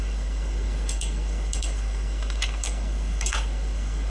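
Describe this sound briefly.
Computer mouse clicks: about ten sharp clicks, several in close pairs.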